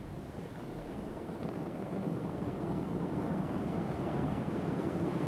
Sound of the waves, Rolling stones
Zoom H2n MS +XY
Daren Township, 台26線, 23 March 2018